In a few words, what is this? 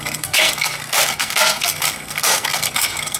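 toy gun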